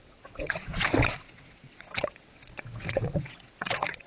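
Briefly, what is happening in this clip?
Seawater sloshing and splashing around a camera bobbing at the ocean surface, dipping under and breaking out of the water. The sound comes in several irregular bursts of splashing.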